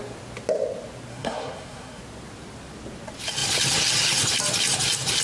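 Two sharp clicks of a utensil against a stainless steel saucepan, then, from about three and a half seconds in, a steady scraping as a spoon stirs a thick butter-and-flour paste (a roux) in the pan.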